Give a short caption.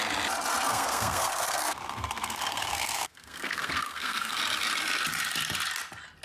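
Toy garbage trucks rolling across a wooden tabletop: a loud whirring rattle of plastic wheels and gearing, in several short runs that change abruptly one to the next.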